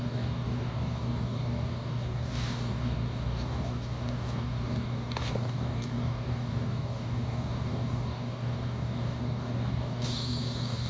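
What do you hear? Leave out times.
A steady low hum of shop background runs throughout.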